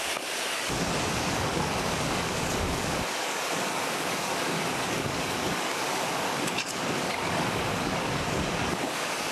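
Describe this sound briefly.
Hurricane Ian's wind and driving rain: a steady, loud rush of storm noise, with spells of low rumble where gusts buffet the microphone.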